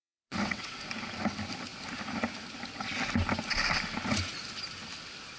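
Young rabbits nosing and bumping against an action camera right at the microphone: a string of soft knocks and clicks with rustling, the sharpest knock about three seconds in.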